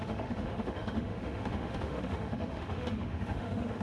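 Metre-gauge railway train running along the track, heard from inside the rear cab: a steady low rumble of wheels on rails with a few faint clicks.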